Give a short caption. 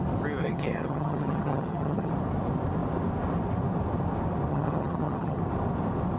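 Steady road and engine noise inside a moving car's cabin in highway traffic.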